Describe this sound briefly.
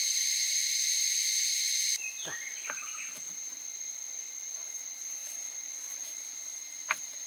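Forest insects buzzing steadily at a high pitch.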